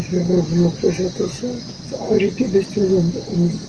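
A person's voice in short wavering phrases with no clear words, over a steady high hiss.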